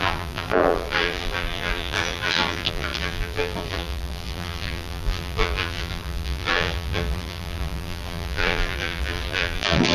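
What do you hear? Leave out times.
Detection dog panting and sniffing as it works a room on a search, with a few sharp knocks.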